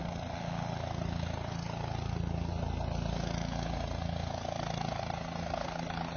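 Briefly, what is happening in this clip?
Helicopter's rotor and engine running as it descends to land, kicking up dust.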